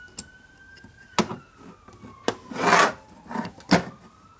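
Sharp metal clicks and a short scrape as duckbill pliers push a steel E-clip into its groove on the transmission kicker cover, the loudest clicks about one and a half seconds in and near the end. A faint siren slowly rises and falls in the background.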